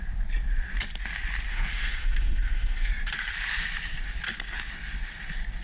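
A garden hoe chopping into loose soil and leaf litter: three sharp strikes, with dirt and dry leaves scraping and rustling between them.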